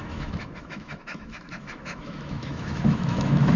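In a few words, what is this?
cat wheel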